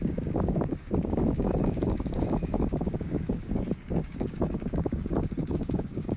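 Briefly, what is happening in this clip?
Wind buffeting the microphone: a loud, uneven low rumble that rises and falls in gusts.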